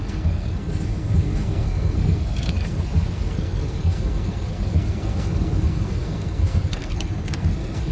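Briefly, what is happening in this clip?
Steady low rumble of a moving vehicle heard from inside the cab, mostly road and engine noise, with a few faint ticks.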